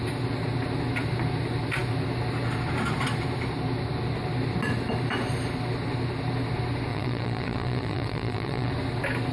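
A plate being handled and set down on a kitchen counter: three quick ceramic clacks about four and a half seconds in, with a few lighter clicks before and after, over a steady low hum.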